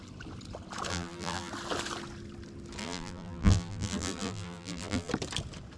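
Water splashing and trickling for a couple of seconds, then a sharp knock about three and a half seconds in and scattered clicks and knocks as a just-landed bass is handled in a fishing boat.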